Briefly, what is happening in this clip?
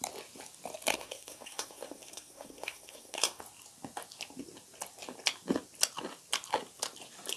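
Close-miked chewing and biting of two people eating fried whole chicken and green chillies by hand, a steady run of irregular sharp crunches and crackles.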